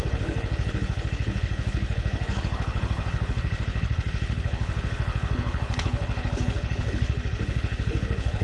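Snowmobile engine idling steadily with an even, low pulse. A sharp click comes about six seconds in.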